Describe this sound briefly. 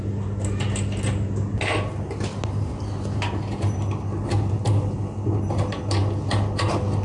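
Irregular metallic clicks, clinks and rattles as the overlock sewing machine's electric drive motor is worked loose from its mounting bracket under the table and handled.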